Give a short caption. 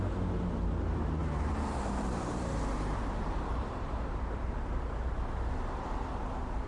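City street traffic: a steady low rumble of vehicles.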